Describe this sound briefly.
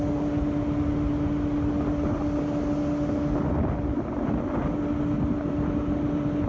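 John Deere W70 combine harvester running under load while cutting wheat: a loud, steady drone of engine and threshing machinery.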